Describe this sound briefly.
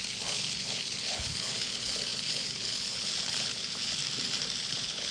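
Charque and diced potatoes sizzling in a frying pan while a silicone spatula stirs them, with light scrapes and clicks.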